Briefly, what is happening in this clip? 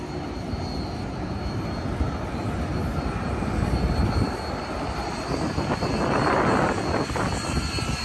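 A slow-moving steam train passing close by: Union Pacific 2-10-2 No. 5511 rolls past unpowered, pushed by 4-8-8-4 Big Boy No. 4014. It is a steady rumble.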